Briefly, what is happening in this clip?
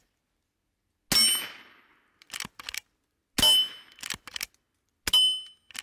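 Henry H001 .22 lever-action rifle firing about eight shots of mixed .22 ammunition, the reports differing in loudness from round to round. Most hits make the quarter-inch AR-500 steel plate ring. The lever clacks as it is worked between shots.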